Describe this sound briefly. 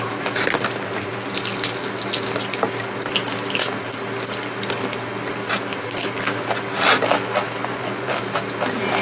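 Eating by hand: scattered small clicks and taps of gloved fingers working fried chicken and rice in a ceramic bowl, and chewing.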